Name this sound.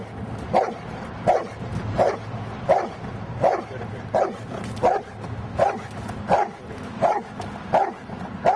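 dog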